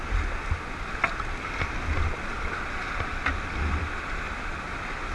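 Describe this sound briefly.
Whitewater rapids rushing steadily around a kayak, with frequent low thumps of water and wind buffeting the microphone.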